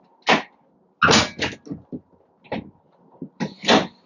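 Toyota MR2 Roadster's front bonnet being unlatched and lifted open: several sharp clunks and clicks of the catch and panel, the loudest about a second in and near the end.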